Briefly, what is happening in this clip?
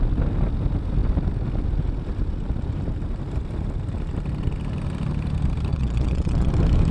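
Diesel motorcycle engine heard from on board while riding. Its pitch climbs steadily as the bike accelerates.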